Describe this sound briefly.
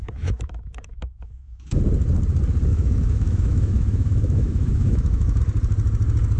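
A few light clicks and knocks.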